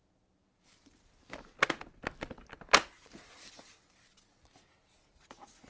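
Plastic clicks and knocks of an UPPAbaby Mesa infant car seat being handled on the Vista V2 stroller's mount. A cluster of sharp knocks starts about a second in, the loudest coming about three seconds in, then fainter clicks follow.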